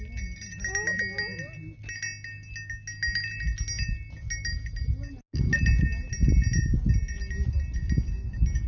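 Goat bells on the goats' collars clanking irregularly as the goats feed and move about. About halfway the sound drops out for a moment, and after that a low rumble runs under the bells.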